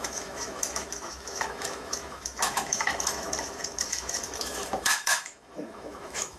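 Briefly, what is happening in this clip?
Milling machine spindle running with a steady whine.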